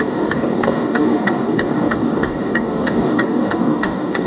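Steady, even ticking, about three ticks a second, over a low steady hum of road noise inside a moving car.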